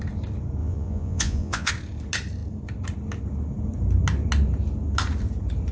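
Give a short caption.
Irregular sharp plastic clicks and snaps from a DJI Spark remote controller's housing being pried apart, its clips popping and parts knocking, over a low rumble.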